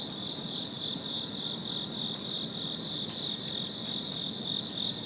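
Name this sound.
cricket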